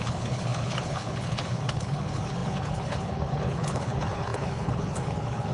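Golf cart driving along: a steady low running hum with a faint steady whine above it.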